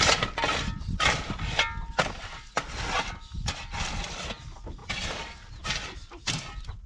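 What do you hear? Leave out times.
Chickens clucking, with many short calls throughout.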